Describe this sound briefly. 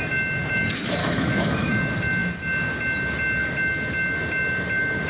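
Freight train's boxcars rolling past, steel wheels running on the rails with a steady rumble.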